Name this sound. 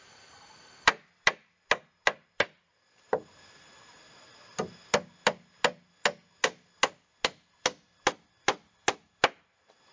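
hammer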